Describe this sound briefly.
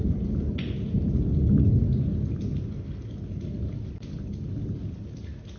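Rain falling during a thunderstorm.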